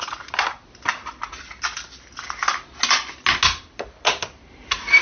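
The mechanical piano-key controls of a Sanyo M-W15 boombox's cassette deck being worked by hand: a run of irregular sharp plastic clicks and clacks, with a slightly longer clack about four and a half seconds in.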